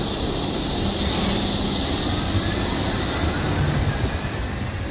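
Wuppertal Schwebebahn Generation 15 suspended monorail car pulling out of a station: steel wheels run along the overhead rail with a high whine over a rumble. The sound is loudest about one and a half seconds in, then fades as the car moves off.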